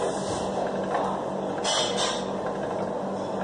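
Hand-cranked pasta machine turning as a sheet of fresh pasta dough passes through its cutter into noodles, a mechanical whirring with short louder knocks about one and two seconds in, over a steady background hum.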